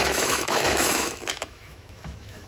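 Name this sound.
food chopper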